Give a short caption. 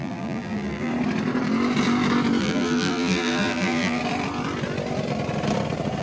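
Small-block minibike engines running at speed with a steady drone.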